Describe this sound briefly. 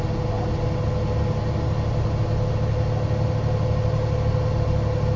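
Mercedes-Benz O405NÜ bus engine running steadily under way: a continuous low drone with a whining tone above it that slowly rises in pitch.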